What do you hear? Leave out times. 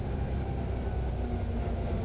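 Cab noise inside a 2007 Eldorado National EZ Rider II transit bus.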